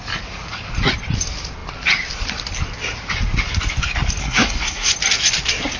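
A dog whimpering with short yips, alongside a few knocks and scuffling.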